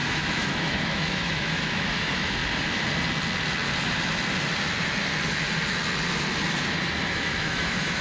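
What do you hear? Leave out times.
Paramotor engine and propeller running steadily in flight, mixed with wind rush on the microphone.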